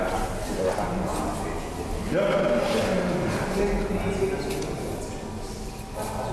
museum castle moyland, exhibition hall
Inside an exhibition hall of the museum moyland - here presenting young contemporary female artists. The sound of visitor conversations and a video installation in the reverbing hall.
soundmap d - topographic field recordings, art places and social ambiences
Bedburg-Hau, Germany